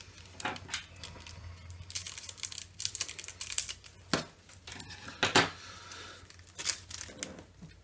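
Foil trading-card booster pack being torn open and crinkled: a run of short, sharp crackles and rips, the loudest a little past halfway.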